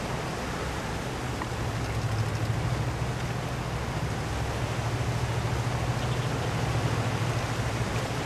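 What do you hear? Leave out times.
Low hum of a large cruise ship passing across the water, over a steady hiss.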